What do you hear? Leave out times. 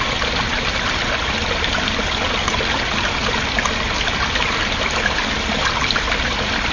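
Steady trickle of running water into a backyard pond.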